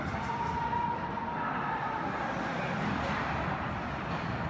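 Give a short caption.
Hockey rink ambience during play: a steady din of crowd and game noise filling the arena.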